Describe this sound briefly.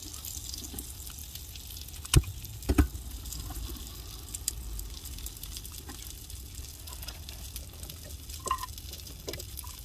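A pot of water heating on a gas canister stove.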